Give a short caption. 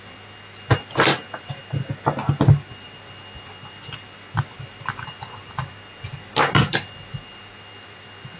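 Scattered clicks and light knocks from a small robot car's acrylic chassis, wires and connectors being handled, turned over and set down on a table.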